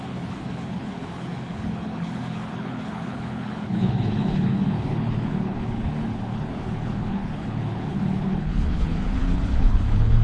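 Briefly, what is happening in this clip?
Mercedes-AMG EQS 53 electric sedan driving.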